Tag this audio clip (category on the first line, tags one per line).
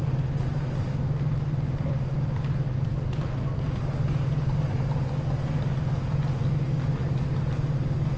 Soundscapes > Indoors
wallah
ambience
DC
station
people
train